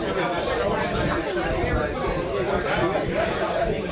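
Chatter of a group of diners, many voices talking over one another, with a laugh near the start.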